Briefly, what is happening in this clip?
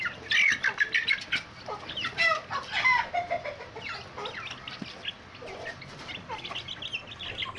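Kandhari Aseel hen and her half-grown chicks calling while they feed.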